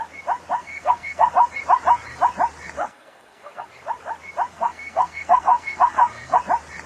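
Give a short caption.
Zebra barking call.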